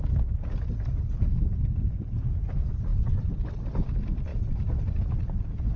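Electric mountain bike on a rough, stony trail: a steady low rumble with frequent small knocks and rattles, and wind on the microphone.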